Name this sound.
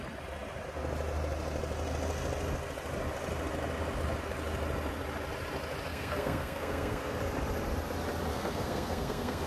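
bulldozer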